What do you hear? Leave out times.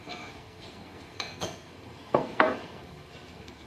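Spoons and chopsticks clinking against ceramic rice bowls during a meal: a series of short, scattered clinks.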